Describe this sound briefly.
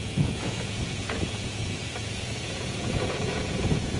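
Steady hiss of an air-powered suction extractor drawing oil out of the engine through a hose, with a few light tool clinks.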